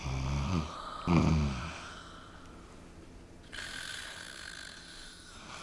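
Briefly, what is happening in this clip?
A person asleep and snoring.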